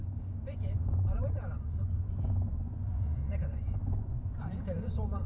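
Car cabin noise: a steady low rumble of the engine and tyres heard inside a moving car, under talking.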